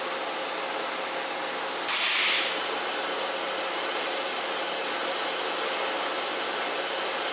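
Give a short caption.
Home-built pulse detonation engine on a test rig: a steady hiss of flow through the tube.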